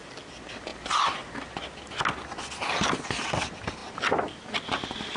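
Paper rustling as a book's page is handled and turned over: several short rustles spread through a few seconds.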